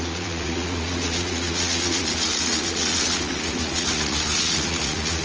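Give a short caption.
A steady low machine hum with a fast flutter in it runs throughout, with a few faint soft rustles of thin plastic gloves as the hands work a small paintbrush.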